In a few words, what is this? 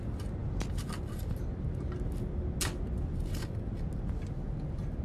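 car, shovel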